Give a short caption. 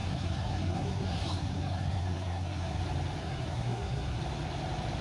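Steady hum of the pump engines running the sand-dredging suction and the water jet, with the hiss of a high-pressure water jet spraying onto the sand. The engine hum shifts slightly in pitch a few times.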